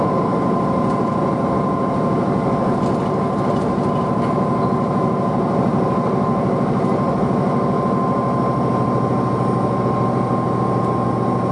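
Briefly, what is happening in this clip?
Tsugaru Railway diesel railcar running between stations, heard from inside the cabin: a steady engine drone over the rumble of wheels on rail.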